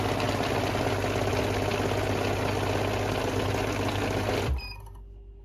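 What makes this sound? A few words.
money counter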